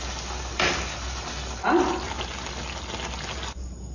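Thick coconut and cashew chicken gravy bubbling in a pan as a spoon stirs it, with a sharp click about a second in and a short louder scrape near two seconds. The bubbling cuts off abruptly shortly before the end.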